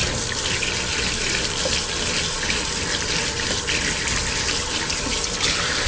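Kitchen faucet running steadily into the sink while hands are washed under the stream.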